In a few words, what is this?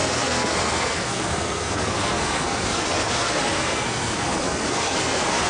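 ocean waves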